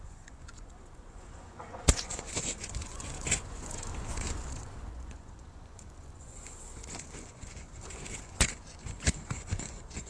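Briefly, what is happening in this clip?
Onboard sound of an Ansmann SC4 radio-control short-course truck being driven hard over gravel.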